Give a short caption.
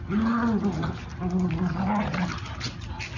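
Small dog whimpering and grunting during rough play.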